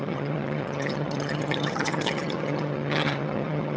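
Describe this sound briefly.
Last of a strawberry daiquiri trickling and dripping from a cocktail shaker's strainer holes into a glass. The drips are faint and come as scattered small ticks, over a faint steady hum.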